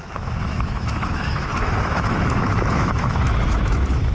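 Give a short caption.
Wind rumbling on a helmet camera's microphone and tyres rolling over the trail as a Specialized Demo downhill mountain bike descends, with many small rattles and clicks from the bike.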